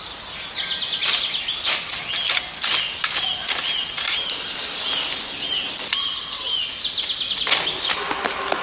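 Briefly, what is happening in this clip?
Repeated knocks and scraping from work in loose earth.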